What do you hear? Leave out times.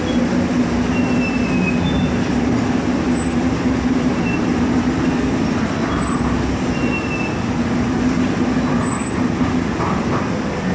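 Cave tour tram running steadily along the roadway: a steady low hum over a noise haze, with a few faint short high squeaks now and then.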